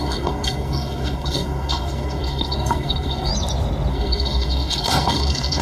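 A tennis racket striking the ball once, a sharp crack about five seconds in, over a steady low background hum. A faint high rapid ticking runs shortly before and after the hit.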